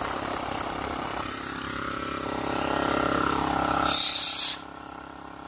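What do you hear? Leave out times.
Belt-driven DeWalt DXCM601 60-gallon air compressor running steadily as it builds tank pressure, a sound the owner finds weak so far, leaving him unsure the pump is working properly.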